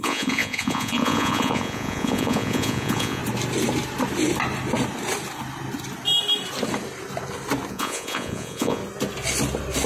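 Outdoor street background with repeated clatter and knocks, like metal utensils, and a brief high tone about six seconds in.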